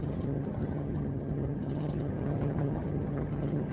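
Steady low rumble of an airliner's cabin in flight: engine and airflow noise heard from a window seat.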